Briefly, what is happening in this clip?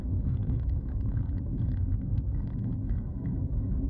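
Vehicle driving along a gravel lane, heard from the dashboard inside the cabin: a steady low rumble of engine and tyres with scattered faint clicks.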